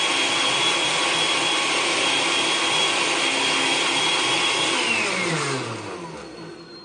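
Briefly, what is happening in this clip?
Oster Dual-Action blender motor running steadily on high while blending water, with a steady whine.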